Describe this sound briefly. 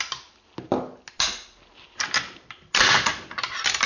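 Irregular metallic clinks and clatter as an RPK machine gun and its parts are handled on a tabletop: a dozen or so separate knocks.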